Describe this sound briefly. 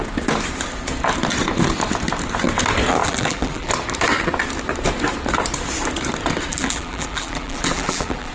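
A shrink-wrapped cardboard headset box being handled and turned over, with irregular crinkles, taps and scrapes of plastic film and cardboard.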